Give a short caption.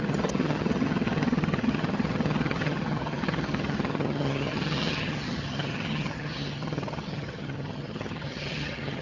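AH-64 Apache attack helicopter's rotor and twin turbine engines running as it hovers low.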